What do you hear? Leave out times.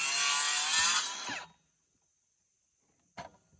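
Cordless Milwaukee M18 Fuel circular saw cutting into a thick hardwood timber beam.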